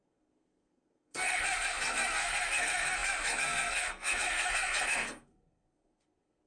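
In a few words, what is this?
motorcycle starter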